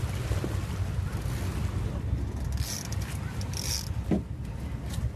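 Low, steady rumble of wind on the microphone and a boat running on open water, with short splashy hisses from the sea and one brief rising squeak about four seconds in.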